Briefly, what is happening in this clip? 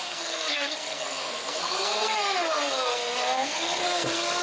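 Corded electric hand planer trimming an overgrown draft horse hoof.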